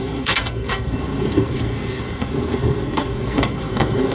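Small metal parts and tools clinking against a cast engine side cover as they are handled: one sharp clink about half a second in, then a few lighter ticks.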